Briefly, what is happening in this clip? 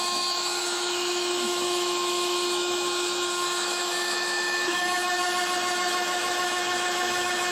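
Carbide 3D router spindle on a Shapeoko CNC machine running at speed with a steady high whine as its bit bores holes in black acrylic sheet.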